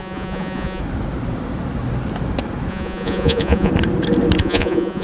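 Steady low background rumble, with a faint hum joining about halfway and scattered sharp clicks and rattles in the second half.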